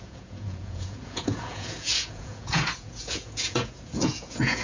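A long wooden ruler being handled and laid across large sheets of pattern paper. It makes a scatter of short rustles and taps that start about two seconds in and come closer together near the end.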